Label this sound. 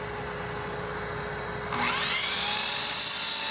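miter saw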